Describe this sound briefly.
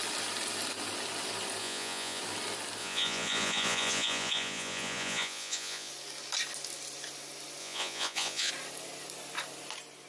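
Flour-battered omelette deep-frying in hot oil in a wok: a steady sizzle from the moment it goes in.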